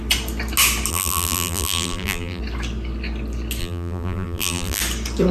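Crab leg shells being cracked and snapped open by hand: a handful of sharp cracks, the loudest about a second in, with quieter picking sounds between.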